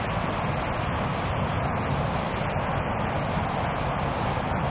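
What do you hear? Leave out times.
Picanol Optimax double flexible rapier loom running while weaving Kevlar fabric: a loud, steady, dense mechanical noise with no let-up.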